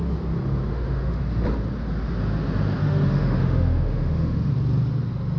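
Motorcycle engine running steadily at low speed as the bike is ridden slowly, a low engine note with small shifts in pitch.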